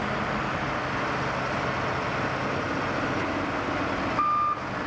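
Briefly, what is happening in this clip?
Diesel engines of dump trucks and wheel loaders running steadily while moving earth.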